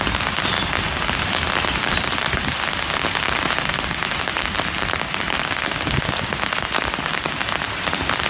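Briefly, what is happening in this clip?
Steady rain falling, with many sharp drop impacts close by.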